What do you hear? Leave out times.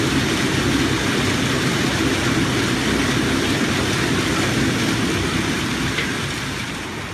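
In-shell peanuts rattling in a turning stainless-steel drum roaster and pouring out of its mouth into a plastic bag.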